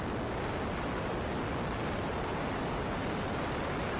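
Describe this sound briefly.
Steady rushing wind noise over a camera mounted on a jet in formation flight.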